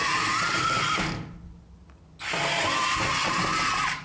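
The six CADA micro motors of a remote-controlled LEGO Technic 6x6 rover whining as it drives, in two runs of about a second and a half each with a pause between. The whine rises in pitch as each run starts.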